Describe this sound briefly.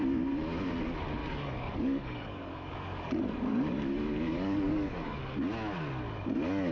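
Dirt bike engine running hard, its pitch rising and falling again and again as the throttle is worked on and off through a timed enduro test.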